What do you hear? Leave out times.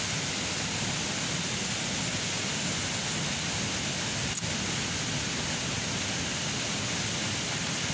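Steady rushing of a river and its waterfall, an even hiss of flowing water.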